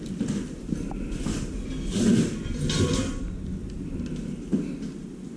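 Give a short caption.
Handling noise.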